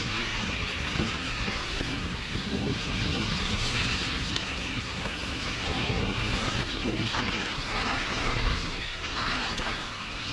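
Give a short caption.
Mountain bike descending a dirt singletrack: wind buffeting the rider's camera microphone over tyre noise on dirt and frequent knocks and rattles from the bike over bumps.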